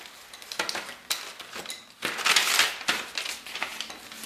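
Rustling and crinkling handling noise, with a couple of light knocks about a second in and louder bursts of rustling in the second half.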